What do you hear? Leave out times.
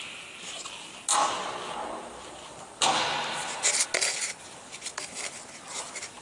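Hard plastic clunks and knocks from an electric pallet truck's battery compartment: the battery plug clacked home and the battery cover handled and shut.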